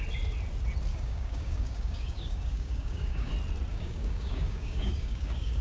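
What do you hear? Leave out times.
Birds chirping and calling in short phrases over the steady rush of a river.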